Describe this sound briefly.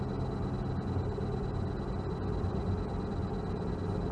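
Steady road and wind noise inside a car driving on a highway, picked up by a dashcam.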